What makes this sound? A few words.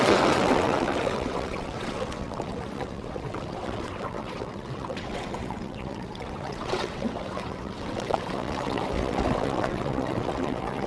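waves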